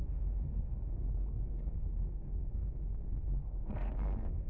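Steady low rumble of a car driving, heard from inside the cabin, with a brief rush of noise about four seconds in.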